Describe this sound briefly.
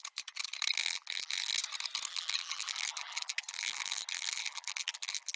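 Workshop clatter of loose pallet boards on a steel workbench.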